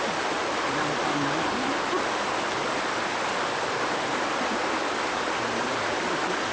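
Shallow river flowing steadily over rocks, an even rush of water.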